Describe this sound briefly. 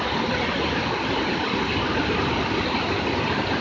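Water pouring over a river weir, a steady rushing of falling white water that does not change.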